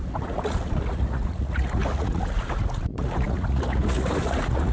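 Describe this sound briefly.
Wind buffeting the microphone over lapping lake water.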